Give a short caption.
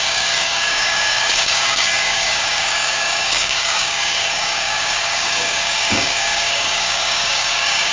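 Electric hair clippers running steadily, cutting through long hair close to the scalp.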